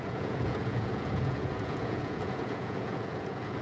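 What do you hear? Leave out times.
Steady heavy rain.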